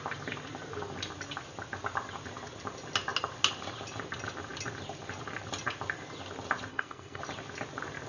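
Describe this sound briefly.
Metal spoon clinking and scraping against a glass bowl and a steel tiffin box while semolina batter is spooned in, many light clinks scattered throughout. Underneath is a faint steady bubbling of water simmering in the steamer pot.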